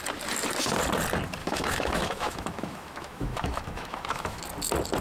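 Hard plastic tackle trays and lures clattering and clicking as they are rummaged through and lifted out of a boat's storage compartment. It comes as an uneven run of small knocks and rattles, densest about a second in and again near the end.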